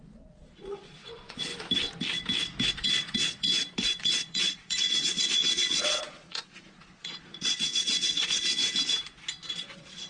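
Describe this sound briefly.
Rusty steel rear brake drum of a Ford Transit MK6 being scrubbed with a wire brush: bursts of rapid back-and-forth scratching strokes, broken by short pauses.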